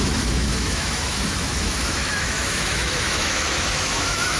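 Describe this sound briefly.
Heavy rain falling.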